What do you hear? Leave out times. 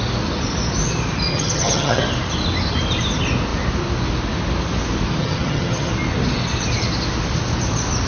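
Garden birdsong.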